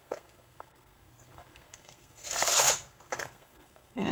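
Clear plastic cover sheet of a diamond painting rustling once, briefly, as it is shifted by hand about two and a half seconds in, with a few faint taps around it. A hummed note begins right at the end.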